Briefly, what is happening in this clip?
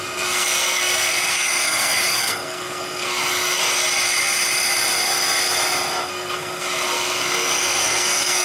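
Skew chisel cutting a tulipwood spindle turning on a wood lathe: a steady hiss of shavings being peeled off in four passes with short breaks between, as the leg is tapered down. The lathe's faint steady hum runs beneath.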